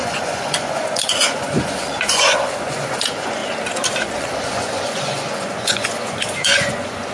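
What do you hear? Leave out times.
Metal spoon clinking and scraping against a serving tray while scooping up quail eggs, in scattered sharp clicks with a couple of longer scrapes.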